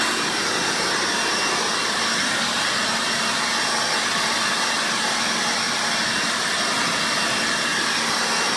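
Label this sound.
leaf blower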